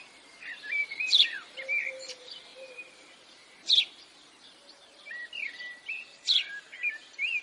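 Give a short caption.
Birds singing.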